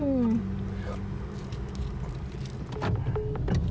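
A person's short falling vocal sound at the start, then the low steady hum of a car's idling engine heard from inside the cabin, with two sharp plastic clicks near the end as a domed plastic sundae cup is handled.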